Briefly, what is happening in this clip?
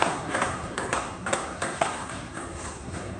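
Table tennis ball going back and forth in a steady forehand rally: a quick, regular run of light ticks as the ball strikes the rubber bats and bounces on the table.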